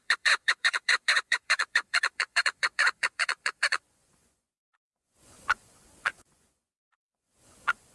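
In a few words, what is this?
chukar partridge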